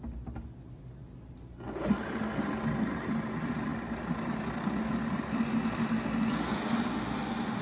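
Countertop blender switched on about one and a half seconds in, running steadily at speed for about seven seconds as it purées avocado-tomatillo salsa, then winding down near the end.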